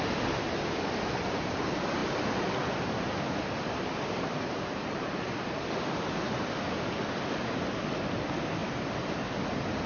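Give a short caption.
Ocean surf breaking and washing against a concrete harbour jetty: a loud, steady rush that swells a little louder now and then as waves break.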